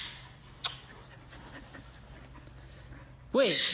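A kiss on the cheek right at the start, a short breathy smack that fades quickly. A single sharp click follows just under a second in, then quiet room tone with a steady low hum.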